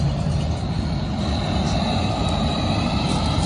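Steady low rumble of machinery running, with no distinct strikes or changes.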